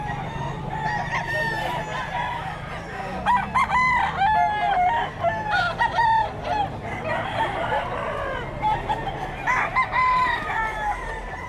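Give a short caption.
Many roosters crowing over one another, with clucking among them.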